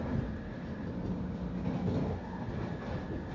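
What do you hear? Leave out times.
London Underground 1996 Tube stock train accelerating at speed, heard from inside the carriage. The GTO inverter traction motor drive gives a whining scream whose tones slowly rise in pitch. Under it runs a steady rumble of wheels on track, with occasional knocks.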